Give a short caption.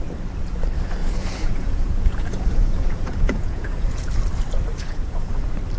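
Wind buffeting the microphone over choppy water lapping against a small jon boat's hull, a loud rumbling that rises and falls.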